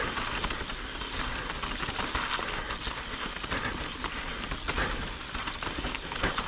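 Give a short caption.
Mountain bike rolling fast down rocky singletrack: the tyres crunch over dirt and stones and the bike rattles, with steady wind rumble on the microphone.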